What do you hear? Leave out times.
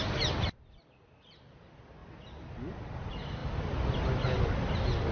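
Many birds chirping and calling together in dense, quick high chirps over a low outdoor rumble.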